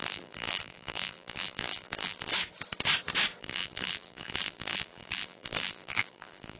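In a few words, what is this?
ratchet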